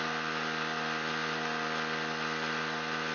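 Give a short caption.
Harbor Freight 800-watt 63cc two-stroke portable generator engine running at a steady, unchanging speed.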